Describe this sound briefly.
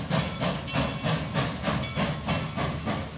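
Reading & Northern 425, a 4-6-2 Pacific steam locomotive, working under load with a steady rhythm of exhaust chuffs.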